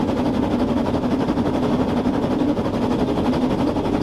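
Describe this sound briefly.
Narrow-gauge steam train under way, heard from on board: a loud, steady, rapid clatter and rumble of the working locomotive and its wheels on the rails, with no let-up.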